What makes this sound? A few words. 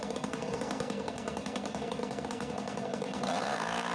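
chainsaw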